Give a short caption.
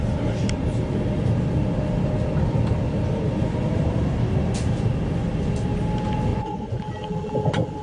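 Passenger train running, heard from inside the carriage: a steady rumble of the wheels on the rails.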